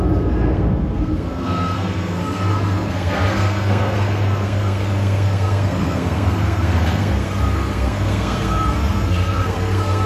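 New York City subway train running through the station, with a loud steady low rumble, a thin high tone that comes and goes over it, and a short rush of noise about three seconds in.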